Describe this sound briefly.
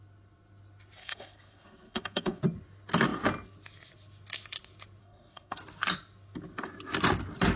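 Cardboard coffee-capsule box being torn open by hand.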